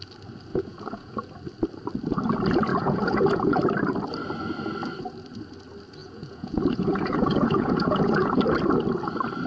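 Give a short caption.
Muffled underwater water noise heard through a camera's waterproof housing.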